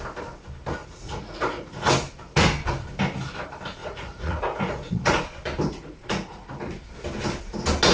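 Handling noises from a washing machine hose and fittings being worked over the machine's top: irregular light knocks, clicks and rustling, with a sharper knock about two and a half seconds in and another near the end.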